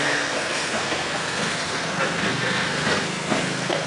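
Steady street traffic noise with an engine hum; about three seconds in, a run of drum beats starts up.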